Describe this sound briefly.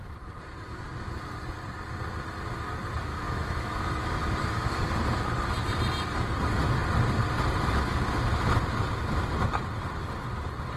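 Yamaha motorcycle under way on the road: wind buffeting the action camera's microphone over the engine, the noise swelling and easing with speed.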